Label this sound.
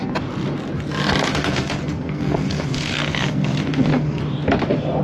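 hum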